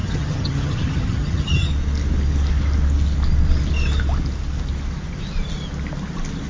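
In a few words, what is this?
water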